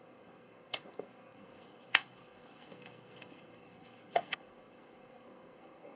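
A few short sharp taps and clicks: a glass mug set down on a table, then a tablet and its case handled and flipped open. A faint steady hum underneath.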